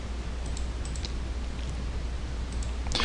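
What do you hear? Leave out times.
Steady low hum of the recording's background noise.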